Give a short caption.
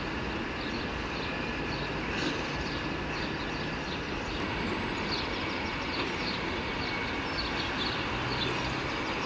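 A rail maintenance machine's engine running steadily as it shunts, with a few faint clicks scattered through.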